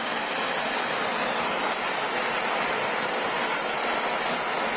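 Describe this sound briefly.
Handheld gas torch flame hissing steadily as it heats a copper pipe joint for soldering.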